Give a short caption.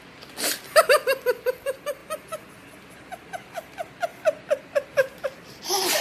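Baby laughing in several bouts of quick, rhythmic, high-pitched giggles with short pauses between them.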